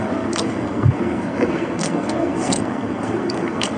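Close-up eating sounds of a man chewing a mouthful of rice and pork curry, with short wet mouth smacks and clicks every half second or so. A low thump comes about a second in.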